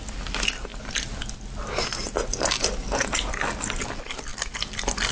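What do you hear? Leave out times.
Close-miked eating: biting and chewing pieces of spicy braised shellfish, with many small sharp crunches and clicks of the mouth close together, over a faint steady low hum.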